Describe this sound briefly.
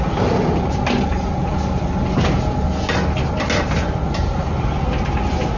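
A steel bakery rack loaded with trays of dough knocking and clanking as it is handled.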